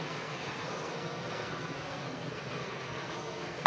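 Steady hum of a large indoor shooting hall. Near the end, a single sharp 10 m air rifle shot rings out with a short echoing tail.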